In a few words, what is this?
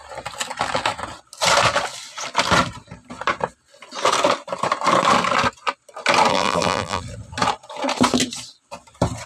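toy packaging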